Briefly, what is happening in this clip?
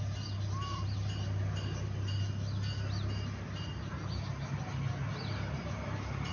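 A steady low rumble that slowly grows louder, with small birds chirping repeatedly over it.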